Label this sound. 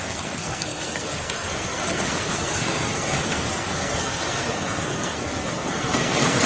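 sea waves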